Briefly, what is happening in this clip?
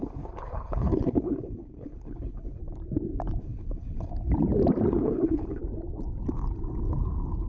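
Muffled underwater sound through a submerged camera's waterproof housing.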